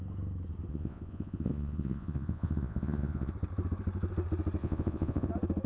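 Dirt bike engine running close by, its rapid firing pulses growing louder from about one and a half seconds in as a bike rides up and stops alongside.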